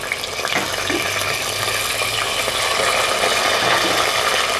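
Beans ladled into hot melted lard in a clay cazuela, frying with a steady sizzle that starts as they go in and grows a little louder over the first few seconds.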